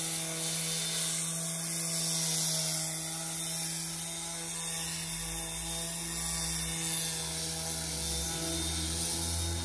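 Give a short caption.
Electric random orbital sander running steadily as it is worked over a cured concrete countertop, sanding it smooth before sealing.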